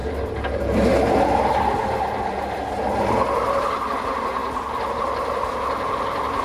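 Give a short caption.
Caterpillar 299D compact track loader running with its Wolverine hydraulic brush mower attached.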